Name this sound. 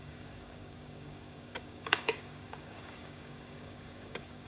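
spoon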